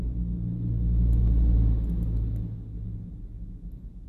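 A few faint, small clicks of a thin steel wire probing inside a half euro lock cylinder, over a low steady hum.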